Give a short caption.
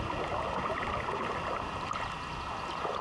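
Water trickling and splashing lightly around a kayak being paddled.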